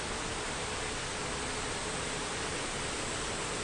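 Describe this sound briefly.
Steady rushing wash of falling water from a large plaza fountain.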